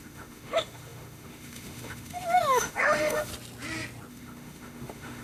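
Herding dog giving a short yelp about half a second in, then a louder run of yelping whines that slide up and down in pitch about two to three seconds in.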